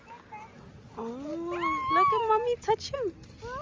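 A goat bleating in a few high calls starting about a second in, one with a quavering pitch, mixed with excited voices.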